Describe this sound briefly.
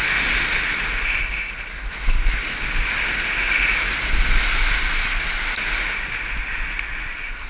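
Wind buffeting a helmet-mounted action camera's microphone, with the rumble and rattle of a mountain bike riding fast down a dirt trail, surging unevenly with a steady high buzz beneath.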